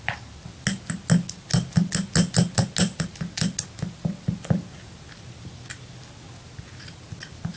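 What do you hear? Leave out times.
Plastic spoon stirring wet henna paste in a small glass bowl.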